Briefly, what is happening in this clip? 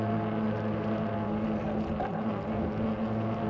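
A motor running at a steady pitch: a low, even hum with evenly spaced overtones.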